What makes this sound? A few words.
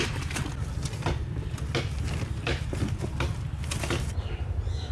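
cooking pot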